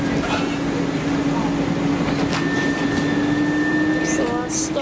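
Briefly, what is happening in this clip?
Bombardier E-class tram rolling slowly past close by and coming to a stop.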